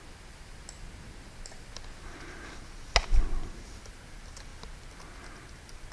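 Scattered computer mouse clicks and keyboard keystrokes while a text label is selected and retyped, with one louder click a little past two and a half seconds in.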